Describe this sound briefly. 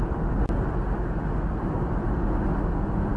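A car driving along at a steady speed: continuous, even road noise from the tyres and engine, deep and low-pitched, with no gear changes or other events.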